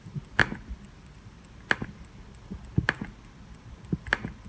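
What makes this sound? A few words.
computer mouse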